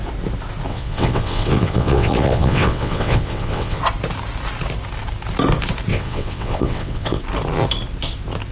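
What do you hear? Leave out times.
Hand tools and hardware at work: a socket wrench tightening the bolts of a backrest bracket.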